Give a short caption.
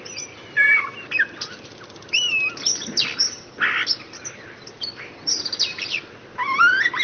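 Common blackbird singing: a steady run of whistled phrases, some rising in pitch, mixed with high twittering notes and only brief pauses.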